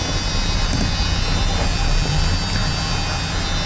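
Steady low electrical mains hum with a faint hiss, picked up on the microphone line during a pause in speech; one faint click about a second in.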